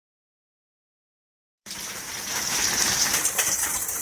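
Silence, then about two seconds in a steady hiss of water gushing and splashing from a leaking water tank: its ballcock float valve has come off, so the water runs free.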